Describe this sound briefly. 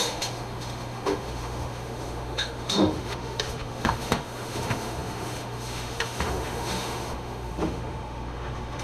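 Kitchen clatter: metal utensils and pans clinking and knocking at irregular moments over a steady low hum.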